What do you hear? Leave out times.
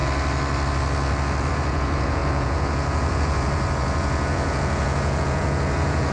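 Paramotor engine and propeller running steadily, loud and close.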